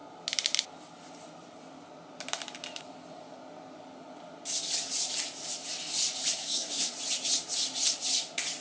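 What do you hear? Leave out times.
Hands rubbing briskly over bare skin of the arms and shoulders. Two short scrapes come first.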